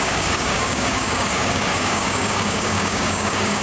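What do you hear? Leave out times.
A 632 cubic-inch big-block Chevrolet V8 marine engine running steadily on an engine dyno, its exhaust note even and unchanging with no revving.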